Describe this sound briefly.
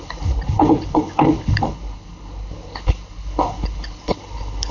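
Rolling pin working soft mathri dough rounds on an oiled board: faint squishing and rubbing.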